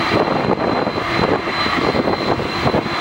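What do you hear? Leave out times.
Boeing 747-400's four turbofan jet engines running at taxi power: a steady rush of engine noise with a high whine.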